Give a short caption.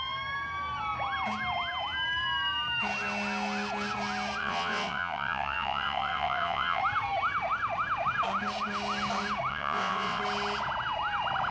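Several emergency-vehicle sirens sounding at once, their wails rising and falling over each other.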